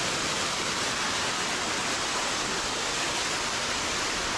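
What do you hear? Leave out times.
Small waterfall cascading down a rock face: a steady, loud rush of water.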